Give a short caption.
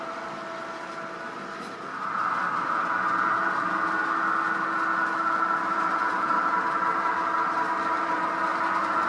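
Model Pennsylvania Railroad GG1 and P5b electric locomotives running with a freight train, their sound decoder playing a steady electric-locomotive hum of several held tones.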